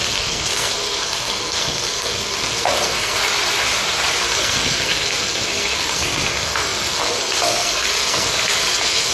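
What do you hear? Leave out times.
Food frying in a non-stick pan on a portable gas stove: a steady sizzle as it is stirred with a spatula, with a few sharp knocks of the spatula against the pan.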